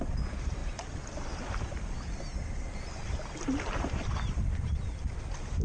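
Wind buffeting the microphone over a kayak on choppy water, with small waves splashing against the hull and one louder thump near the end.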